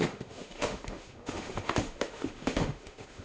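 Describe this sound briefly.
Packaging being handled by hand: an uneven run of crinkles, clicks and crackles.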